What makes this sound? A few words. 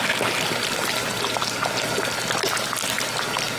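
rooster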